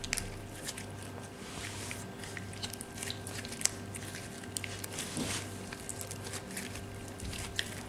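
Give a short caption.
Slime kneaded and squeezed by hand with crumbled makeup powder worked into it: a steady stream of small sticky clicks, squishes and crackles.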